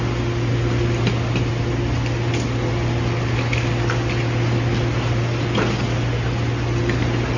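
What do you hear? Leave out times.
Steady electrical and ventilation hum inside an MTR Airport Express train carriage. A constant low drone, a higher steady tone above it and a few faint clicks; the pitch neither rises nor falls.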